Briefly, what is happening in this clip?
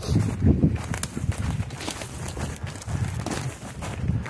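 A person walking briskly through deep, dry fallen leaves, the leaves crunching and rustling underfoot in an uneven run of steps.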